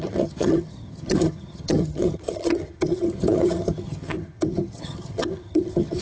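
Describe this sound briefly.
Axe chopping into a felled log to buck it through.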